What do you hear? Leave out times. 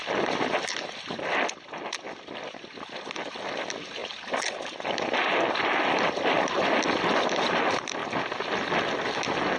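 Wind on the microphone and water rushing past the hulls of a double canoe under sail.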